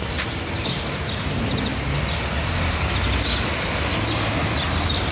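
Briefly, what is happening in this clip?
Porsche 911's flat-six engine running at low speed as the car creeps and manoeuvres.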